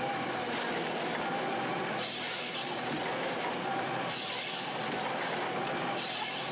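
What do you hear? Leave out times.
Forestry harvester running steadily while its felling head works trees.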